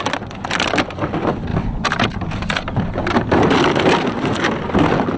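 Empty plastic water bottles and aluminium cans in a plastic kiddie pool crinkling and clattering as a German Shepherd puppy clambers over them, in rapid, irregular crackles.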